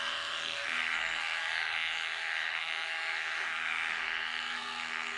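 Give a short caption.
Electric pet grooming clippers running with a steady hum as they shave matted fur off a puppy's belly and hind legs.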